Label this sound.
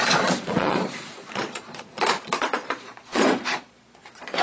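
chop saw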